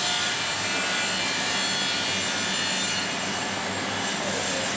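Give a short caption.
Steady machinery noise on a woodworking factory floor: a continuous hum under a dense hiss.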